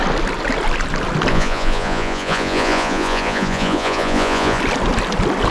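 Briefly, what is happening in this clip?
Steady gurgling of running water.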